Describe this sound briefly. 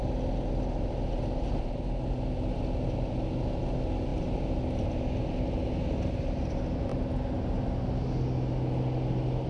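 Single-engine high-wing plane's piston engine and propeller at takeoff power, heard inside the cabin as a loud, steady drone.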